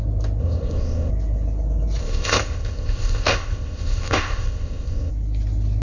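Three sharp chops of a machete striking a nipa palm's stalk, about a second apart, over a steady low hum.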